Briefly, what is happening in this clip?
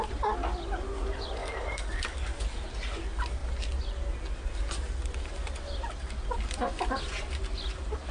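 Domestic hens clucking on and off, with short calls that rise and fall in pitch, over a steady low rumble.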